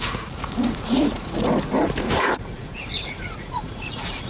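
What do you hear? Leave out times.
Cavoodle puppies playing, with a few short whimpers and yips.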